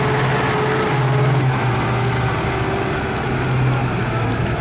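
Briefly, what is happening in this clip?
Zetor Forterra 11441 tractor's diesel engine running steadily and loud under load as the tractor climbs a steep dirt slope.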